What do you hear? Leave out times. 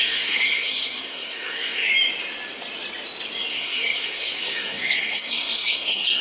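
Small songbirds singing and chirping.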